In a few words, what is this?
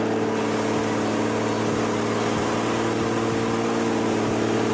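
diesel engine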